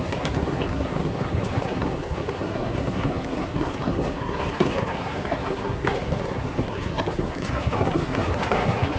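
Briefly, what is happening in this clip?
Steady outdoor wind-and-water noise at the lough shore: an even rushing hiss with scattered faint ticks.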